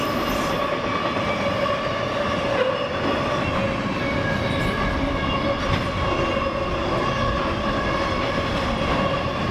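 Double-stack intermodal freight cars rolling past close by, a loud steady rumble with a continuous high-pitched wheel squeal over it.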